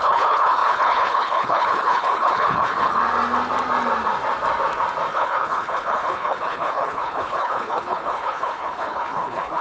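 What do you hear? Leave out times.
Garden-railway model freight train, a steam locomotive hauling hopper wagons on transporter wagons, rolling past with a fast, even clatter of wheels on the track.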